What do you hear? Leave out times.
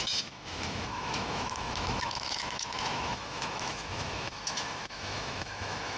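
Scattered light clicks and taps of small hard objects being handled, with a couple of brief clattery clusters, over a faint steady hum.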